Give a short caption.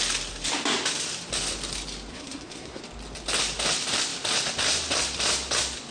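Hair-colouring brush stroking lightener paste onto strands laid over aluminium foil: rapid, repeated brushing strokes with crinkling of the foil.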